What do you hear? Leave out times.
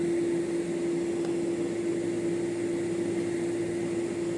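Airliner's jet engines at takeoff power heard from inside the cabin during the takeoff roll: a loud steady drone with a strong held tone, over a broad rushing hiss.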